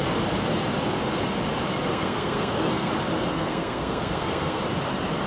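Steady rumble of a freight train's wagons rolling along the track, slowly fading.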